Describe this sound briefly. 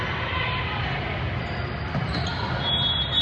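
Volleyball rally in a large gym.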